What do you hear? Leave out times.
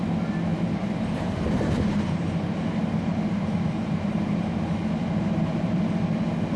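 Cummins ISL9 inline-six diesel and ZF driveline of a NABI 40-SFW transit bus running, a steady low drone heard on board.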